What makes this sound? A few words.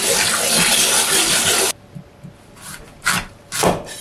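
kitchen knife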